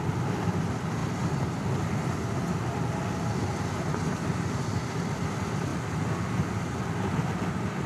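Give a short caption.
Road noise inside a moving car.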